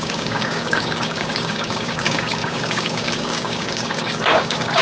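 Thick green salsa with beef and corn simmering in an open pan: a steady fine sizzle with many small pops and bubbles. Two brief louder sounds come about four and four and a half seconds in.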